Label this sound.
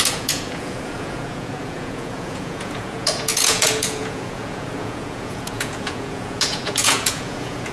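socket wrench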